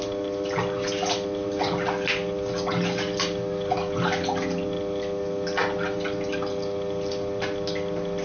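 Wet hands scooping slip and water from a bucket and smearing it onto the potter's wheel bat, to keep the bat secure: irregular splashes, drips and squelches. Under them runs the steady hum of the spinning potter's wheel.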